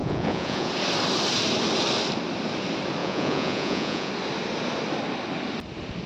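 Rough storm surf breaking on the sea wall and washing up across the concrete, a steady rush of water with a hissing surge of foam between about a half and two seconds in. Wind buffets the microphone.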